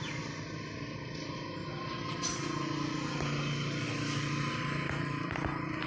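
An engine running steadily with a low hum, with a few sharp clicks about five to five and a half seconds in.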